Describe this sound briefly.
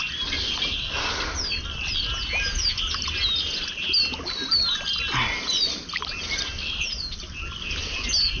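Many birds chirping and calling, over water trickling and a low rumble of wind on the microphone, with a few soft knocks.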